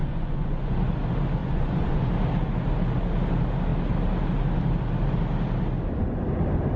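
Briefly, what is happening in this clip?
Steady low drone of ship engines over a rushing of wind and churned water.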